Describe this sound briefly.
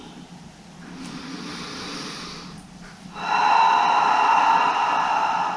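A woman breathing audibly through a held yoga stretch.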